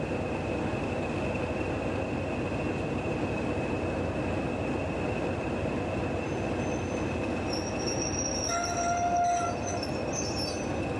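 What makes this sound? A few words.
diesel locomotive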